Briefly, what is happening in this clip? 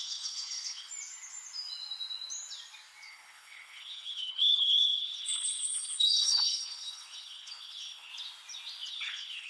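Wild birds singing.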